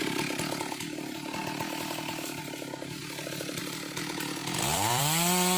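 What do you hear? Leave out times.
Stihl two-stroke chainsaw running steadily.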